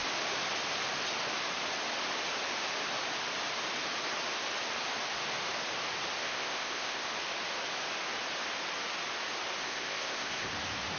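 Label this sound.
rain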